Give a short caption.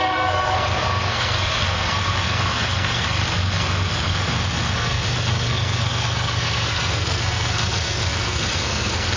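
Diesel freight locomotive's horn sounding three blasts as the train approaches: long, short, long.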